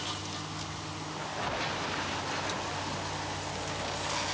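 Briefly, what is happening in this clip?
Tracked hydraulic excavator's diesel engine running steadily while its demolition grapple tears into a brick building, with irregular crashing and clattering of falling brick and rubble.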